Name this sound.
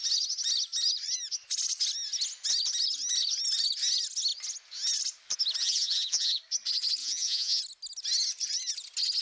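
sunbird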